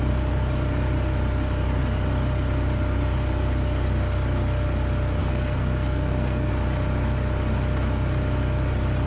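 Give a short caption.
Boat's outboard motor running steadily at an even speed, with water rushing along the hull.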